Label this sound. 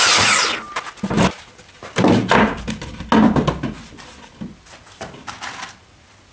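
power tools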